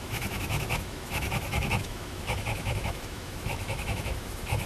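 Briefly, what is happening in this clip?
Black marker pen drawing on paper.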